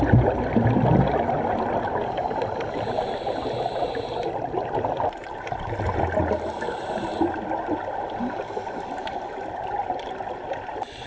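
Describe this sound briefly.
Underwater sound heard through a camera housing.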